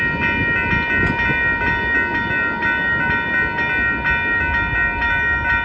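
Railroad grade-crossing bell ringing steadily in evenly repeated strikes while the crossing gates rise, the sign that the train has cleared. Under it is a low rumble from the departing freight train.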